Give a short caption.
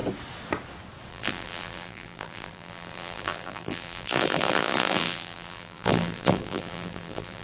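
Cast-iron engine main bearing caps clinking and clattering as they are set down one by one on a steel workbench.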